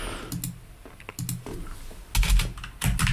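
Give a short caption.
Typing on a computer keyboard.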